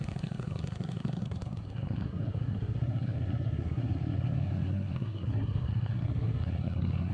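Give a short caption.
Yamaha V-twin cruiser motorcycle engine running steadily.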